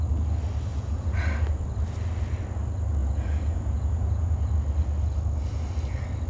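Open-field outdoor ambience: wind rumbling on the microphone under a steady high-pitched insect trill, with a few faint short chirps.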